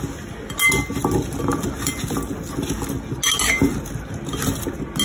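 Metal spoon stirring oiled chunks of butternut squash and turnip in a glass mixing bowl: soft shuffling of the vegetable pieces, with the spoon clinking sharply against the glass several times, loudest about three seconds in.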